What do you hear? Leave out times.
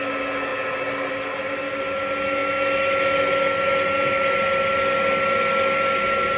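Electric motor of an N gauge model railway's train lift.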